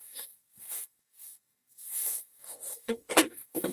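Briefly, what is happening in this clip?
Pallet-wood boards and frames being handled: irregular wooden knocks and scrapes as the pieces are turned over and set down.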